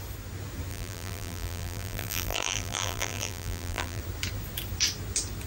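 Slime being handled: faint, sticky clicks and pops, about eight scattered over several seconds, most of them in the second half.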